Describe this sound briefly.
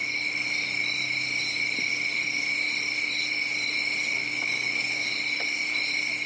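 Night chorus of crickets and other insects: a steady high trill with a higher, pulsing call repeating over it.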